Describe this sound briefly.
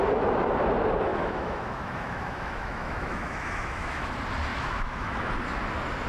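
Airbus A380 slowing on the runway after touchdown: a loud, steady rush of its jet engines.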